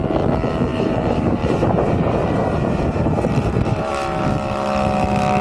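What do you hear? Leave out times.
Radio-controlled Piper L-4 Grasshopper scale model's DLE 30 single-cylinder two-stroke gasoline engine and propeller droning in flight.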